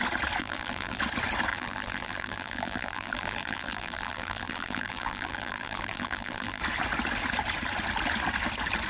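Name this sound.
creek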